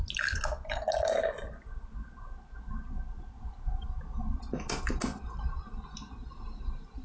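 Barrel-aged stout poured from a can into a glass, faint, a thin steady trickle of liquid. Three quick sharp clicks come a little after halfway.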